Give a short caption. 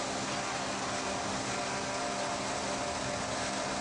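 Hyd-Mech S-25P swing-frame horizontal band saw running steadily through a cut in a metal bar, with coolant flowing: a constant machine hum under an even noise.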